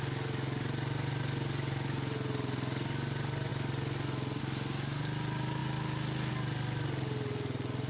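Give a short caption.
Quad (ATV) engine running steadily as it rides along a dirt trail, its pitch holding nearly constant with only small wavers and no hard revving.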